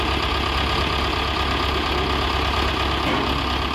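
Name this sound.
tractor engine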